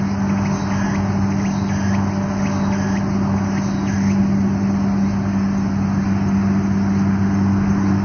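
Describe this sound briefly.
Outdoor evening ambience: a steady low hum.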